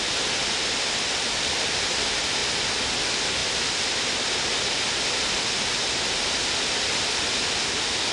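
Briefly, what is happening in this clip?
Trevi Fountain's cascades pouring over its rocks into the basin: a steady, unbroken rush of falling water.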